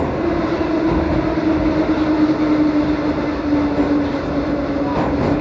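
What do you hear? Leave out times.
Metro train running through a tunnel, heard from inside the carriage.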